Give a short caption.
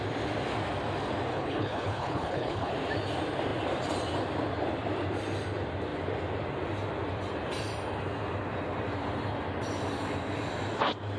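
Long doublestack intermodal freight train rolling past.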